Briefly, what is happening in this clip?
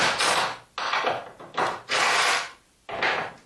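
Cordless impact driver running in about ten short stop-start bursts, rattling on screws in a wooden stand that holds up a car body.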